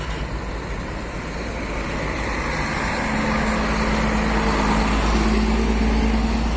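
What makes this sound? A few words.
truck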